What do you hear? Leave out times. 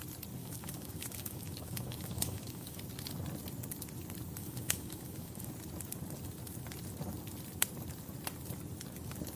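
Wood fire crackling, with a low steady rumble of flames under frequent irregular pops and snaps, a few of them markedly louder.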